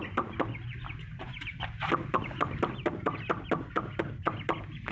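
Ducklings peeping: a quick, even run of short peeps, about four a second, ending in one louder peep that falls in pitch.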